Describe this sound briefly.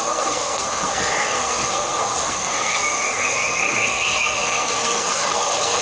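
Equatorial rainforest ambience: a steady insect chorus at two pitches, one middle and one high.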